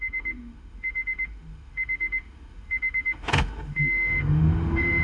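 Honda Civic warning chime sounding with the ignition key cycled: a rapid buzzing chime in short bursts about once a second, then a sharp click about three and a half seconds in as the key turns to on. After the click the chime changes to a single plain beep about once a second, and a steady low hum comes on.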